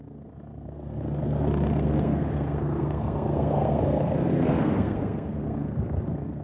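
Helicopter in flight: steady rotor and engine noise that swells to full loudness about a second in, holds, and eases slightly near the end.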